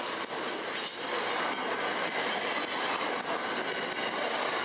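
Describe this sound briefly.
Loaded freight wagons of a steel train rolling slowly past at close range, their steel wheels clattering over the rail and squealing.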